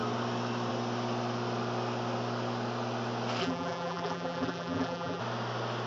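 LG microwave oven running: a steady electrical hum with an even hiss of fan air, and a faint tick about three and a half seconds in.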